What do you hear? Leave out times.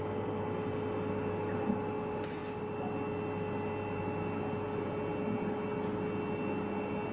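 Denford VMC1300 CNC milling machine running: steady hum and whine of its spindle and stepper-motor axis drives as an end mill cuts aluminium plate.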